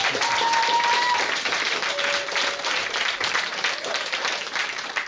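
Audience applauding, with a few voices calling out over the clapping; the applause fades out at the end.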